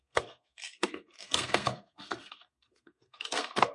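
Clear plastic blister packaging being handled and pried open, crackling and clicking in a run of short, sharp bursts at uneven intervals.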